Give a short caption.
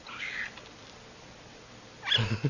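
Budgerigar chirping in a run of short, quick twittering calls.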